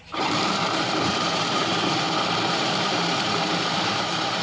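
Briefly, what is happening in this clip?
Electric mini food chopper motor running steadily, mincing cauliflower.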